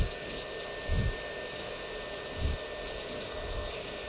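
Hot air rework station blowing a steady stream of air with a faint high whistle, reflowing solder to seat a SAW filter on a circuit board. A few soft low thumps come at intervals of about a second and a half.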